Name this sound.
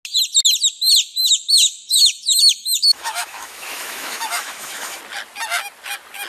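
birds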